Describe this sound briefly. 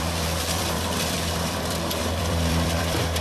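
Makita 18V X2 (36V) brushless cordless lawn mower running with a steady humming motor-and-blade tone.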